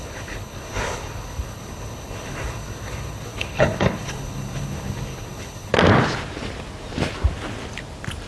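Cotton fabric being handled and rustled on a tabletop, with two sharp knocks around three and a half seconds in and a louder thump about five and a half seconds in.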